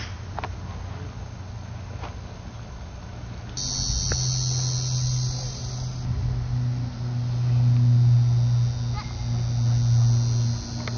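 Loud, shrill insect chorus from summer trees that starts abruptly about three and a half seconds in and carries on steadily, over a low steady hum. A single sharp click comes just before it, near the start.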